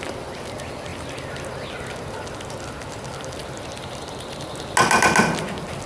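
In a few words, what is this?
saucepan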